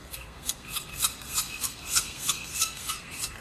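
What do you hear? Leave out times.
Black woodpecker nestlings begging at the nest hole while being fed.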